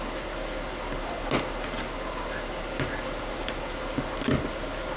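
A small hand tool clicks and taps against the edge of an LCD backlight panel while an LED strip is pressed into place. There are about five short, sharp clicks, the loudest about one and a half seconds in and another near the end.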